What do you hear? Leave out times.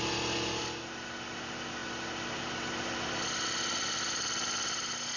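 Metal lathe running with a steady machine whine while a cutting tool turns a spinning wooden disc.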